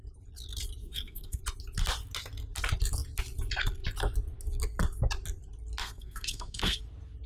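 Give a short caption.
Close-miked paper handling.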